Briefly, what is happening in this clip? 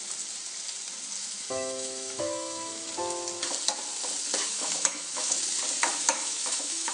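Chopped onions sizzling in hot oil in a nonstick kadai as they begin to fry.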